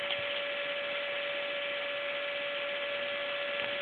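A steady electrical hum: one even tone held throughout over a faint hiss.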